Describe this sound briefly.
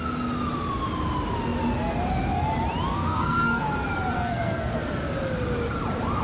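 Several sirens wailing at once over a steady low rumble, their pitches sliding slowly down and up and crossing one another.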